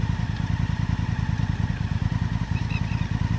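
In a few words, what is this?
motorcycle engine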